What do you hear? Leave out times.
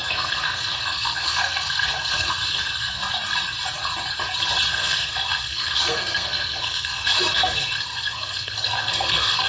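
Water splashing and sloshing in the sewer below a bathroom floor drain, heard up through the steel grate, with faint irregular knocks now and then.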